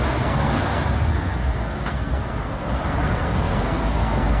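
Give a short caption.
Road traffic with heavy trucks and cars driving past close by: a continuous diesel engine rumble and traffic noise.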